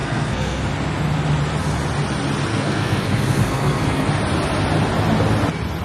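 Traffic on a busy city road: a steady rush of passing vehicles with a low engine hum, easing a little about five and a half seconds in.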